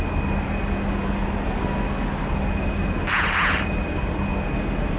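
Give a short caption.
A steady low rumble of a container ship's machinery on the open deck.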